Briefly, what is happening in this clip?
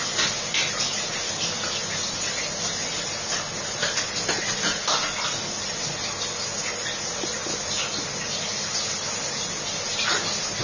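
Steady hiss of water running from a bath tap, with a few brief small splashes from the baby bath.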